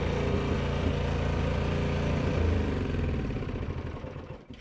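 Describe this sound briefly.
Hyundai HTY 140 petrol rotavator engine running steadily at an even speed, "running sweet as a nut" with its governor spring refitted so it no longer races at full throttle.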